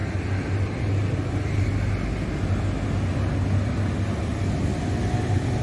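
Steady road traffic noise, mostly motorcycle and car engines running with tyre noise as they pass on the road.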